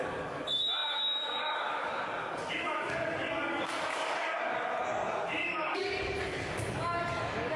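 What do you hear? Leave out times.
Futsal players' voices calling and talking in a reverberant sports hall, with the ball's kicks and bounces on the hard floor.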